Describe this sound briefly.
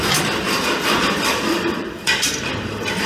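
Light metallic clicks and clinks as a steel circular saw blade and its backing nuts are handled and fitted onto the boss bolts of a swingblade sawmill hub.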